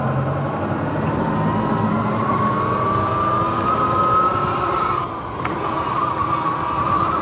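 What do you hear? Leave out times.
Sur-Ron X electric dirt bike's motor and drivetrain whining as it rides. The whine holds a fairly steady pitch for a while.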